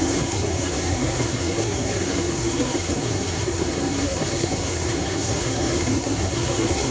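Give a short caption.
Boeing 767-300's jet engines running, heard from inside the passenger cabin as the airliner moves on the ground.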